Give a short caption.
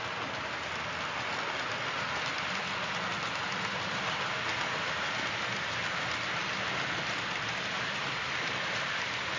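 Model train running along the layout's track.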